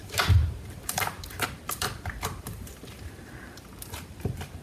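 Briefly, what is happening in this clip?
Soft slime being squished, folded and pressed by hand against a countertop, giving off irregular crackling clicks and small pops as air pockets burst.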